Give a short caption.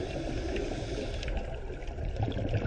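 Seawater sloshing and splashing at close range, under a heavy low rumble.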